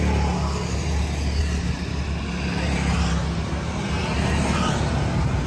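Steady low engine hum of passing road traffic, with a swell of noise about three seconds in.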